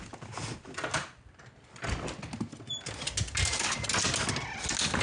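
Handling noise from a phone held against clothing: a rapid, irregular run of clicks and rustles, denser and louder in the second half.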